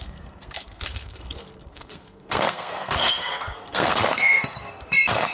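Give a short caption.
Handgun fired in quick strings of shots, about twenty in all, each with a short echoing tail.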